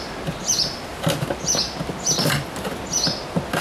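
A small bird chirps repeatedly in the background: short, high, falling chirps about once a second. Over them come a few sharp clicks and knocks of hands handling the EV charger's plastic casing, the loudest near the end.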